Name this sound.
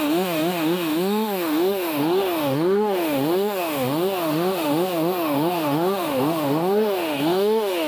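chainsaw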